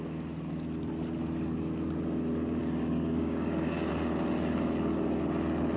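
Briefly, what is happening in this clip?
Piston engine and propeller of a ski-equipped bush plane running steadily as it comes in low to land.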